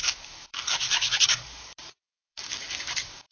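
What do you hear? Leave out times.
Fingers handling and working small plastic model-kit parts into place.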